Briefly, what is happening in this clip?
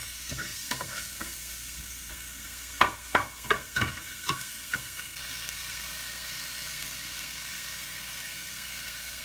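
Sautéed pork, garlic, onion and tomato sizzling in a stainless steel pot over high heat.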